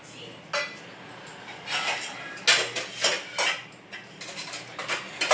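Kitchen utensils and a frying pan being handled, with a string of metal clinks and clatters about a second apart, the loudest near the end.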